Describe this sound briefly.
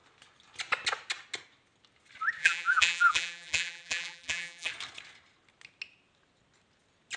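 Rustling, scraping and sharp clicks on a wire cage holding ringneck parakeets, in several bouts.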